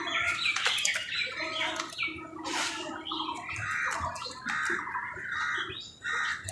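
House crows and other birds calling: an unbroken, overlapping chatter of short squawks and chirps, with a few sharp clicks.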